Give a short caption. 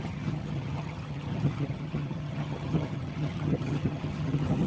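A boat's engine hums steadily at low speed.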